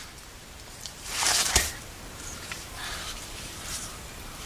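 Pieces of wood being handled: a short scrape ending in a sharp wooden knock about one and a half seconds in, then faint rustling.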